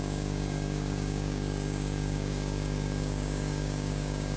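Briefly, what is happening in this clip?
Steady electrical hum with many low overtones under an even hiss, unchanging throughout, with no other sound: a blank soundtrack.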